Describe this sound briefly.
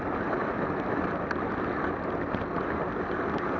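Steady rushing noise of a bicycle riding on a rain-soaked road: tyres hissing through the water and wind buffeting the bike-mounted camera's microphone, with a few faint ticks.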